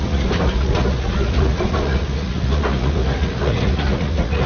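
Steam train running uphill, heard from the coach just behind the locomotive's tender: a steady heavy rumble of wheels on rail with irregular clicks and knocks.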